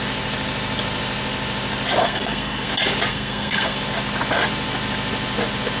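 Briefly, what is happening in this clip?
Metal shovel scraping and striking sandy, gravelly ground at irregular intervals.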